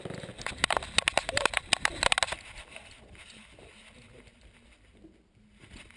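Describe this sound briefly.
Knocking, rattling and rubbing noise from a head-strapped GoPro camera as the dog wearing it moves about.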